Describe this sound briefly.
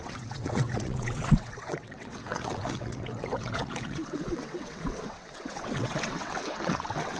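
River water rippling, lapping and splashing close against the microphone at the waterline, with many irregular small splashes.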